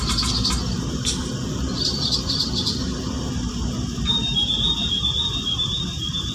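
Steady low rumble of a moving vehicle, heard from inside it, with a high, thin squeal wavering from about four seconds in.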